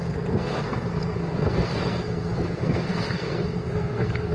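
Wind buffeting the microphone over the wash of the sea and the steady low drone of a boat, with a faint hum coming in near the end.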